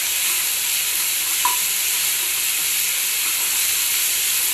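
Chopped onions and ginger-garlic paste sizzling in hot oil in a non-stick pan as they are stirred with a wooden spatula. The steady frying hiss carries one short tick about one and a half seconds in.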